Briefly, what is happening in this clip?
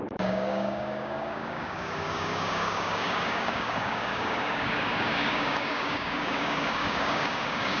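Airbus A350's Rolls-Royce Trent XWB turbofans on final approach flying low past: a steady jet roar.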